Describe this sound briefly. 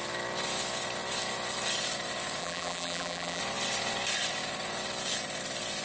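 Backpack brush cutter's engine running steadily while cutting tall cogon grass, its pitch wavering a little under the changing load, with frequent short crackles as the cutting head hits the stalks.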